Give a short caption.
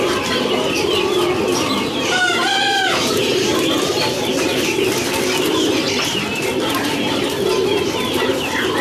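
A flock of birds.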